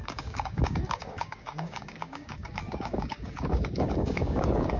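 Several horses' hooves clip-clopping on a paved road, an irregular run of hard knocks from more than one animal. A low rumble grows louder under the hoofbeats about two-thirds of the way in.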